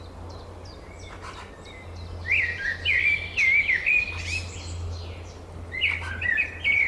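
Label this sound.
songbird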